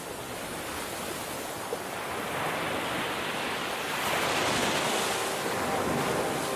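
Sea waves washing in, as a steady rushing with one louder surge of a breaking wave about four and a half seconds in.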